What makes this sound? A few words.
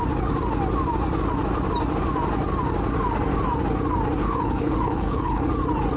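police siren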